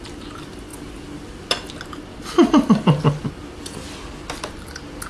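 Knife and fork clinking lightly against a plate a few times, with a short burst of laughter about two and a half seconds in.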